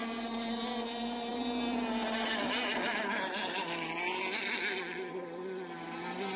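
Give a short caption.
Radio-controlled racing boats running at speed on a lake: a high engine whine with several pitches at once.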